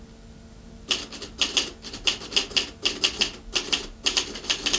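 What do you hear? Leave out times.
Typewriter being typed on in quick bursts of key strikes, with pauses between them. In one longer pause there is a low rumble, and a steady low electrical hum runs underneath.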